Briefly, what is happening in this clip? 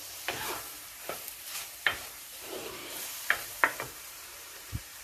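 Minced meat sizzling in a wide pan as it is stirred with a wooden spoon: a steady faint sizzle with scattered scrapes and taps of the spoon against the pan.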